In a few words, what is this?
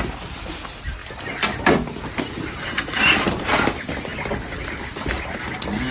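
cow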